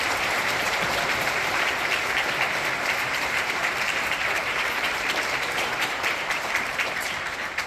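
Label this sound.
applause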